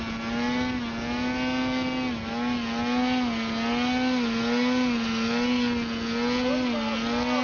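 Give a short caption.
V-Bat 3.0 model tail-sitter drone's ducted fan running steadily in an autonomous hover.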